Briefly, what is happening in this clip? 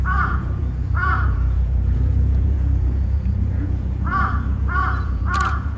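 A bird calling outdoors.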